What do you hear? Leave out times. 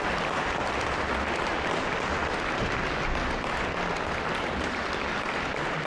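Audience applauding.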